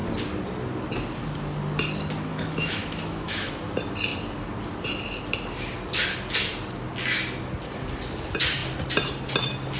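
Cutlery clinking and scraping against a plate as someone eats, in irregular light taps about one or two a second, over a faint steady low hum.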